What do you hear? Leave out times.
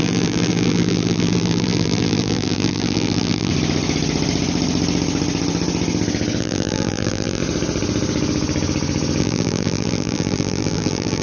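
Thai e-taen farm truck's single-cylinder diesel engine running steadily, growing louder as the truck approaches.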